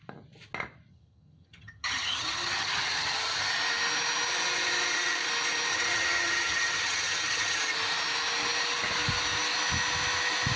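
A few handling clicks, then an electric angle grinder switches on about two seconds in, spins up with a quick rising whine and runs steadily at full speed. It is being used to grind off the rivet heads of a motorcycle magneto rotor.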